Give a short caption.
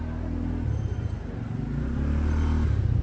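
Busy street-market ambience.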